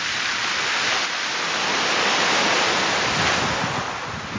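Small waves breaking and washing over a shingle beach: a rush of surf that swells to its loudest about two to three seconds in and dies away near the end. Wind buffets the microphone underneath.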